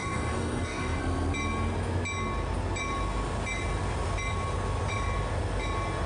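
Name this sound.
train horn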